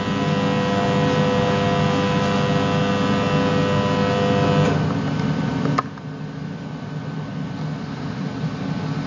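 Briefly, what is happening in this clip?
SkyfireCNC SVM1VMC CNC milling machine powering up: a steady hum with a whine of several held tones.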